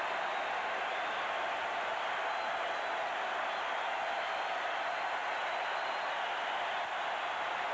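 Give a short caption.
Steady noise of a large stadium crowd under a dome, a dense unbroken din that neither swells nor drops.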